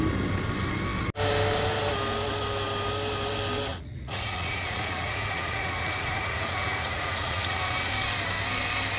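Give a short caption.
Remote-control construction models running: motor whine over a steady hum, with a continuous high beeping like a reversing alarm. The sound breaks off abruptly several times at cuts between shots.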